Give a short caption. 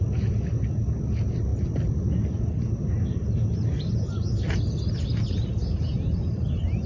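Outdoor ambience of insects trilling steadily in a high, fast-pulsing drone, with a few short bird chirps scattered through it over a low, steady background rumble.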